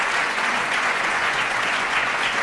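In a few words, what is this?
applause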